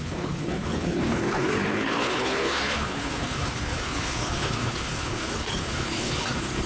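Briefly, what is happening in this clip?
Roadside traffic: engines running steadily.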